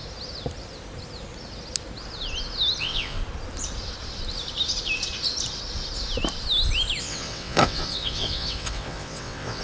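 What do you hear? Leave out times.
Small birds chirping and singing throughout, with a handful of sharp knocks or chops.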